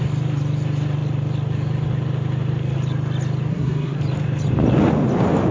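Motorcycle engine running at a steady cruise while riding, a low even hum. About four and a half seconds in, wind buffeting on the microphone rises over it.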